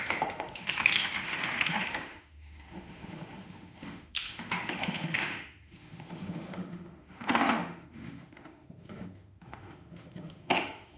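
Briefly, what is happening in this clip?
Plastic bucket of a ride-on toy excavator scraping and knocking on a tiled floor and against plastic building blocks, in irregular bursts with short pauses between them.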